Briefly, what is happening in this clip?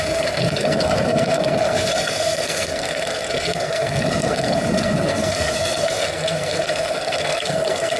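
Underwater sound picked up by a submerged camera: a steady, slightly wavering mechanical hum over muffled water noise.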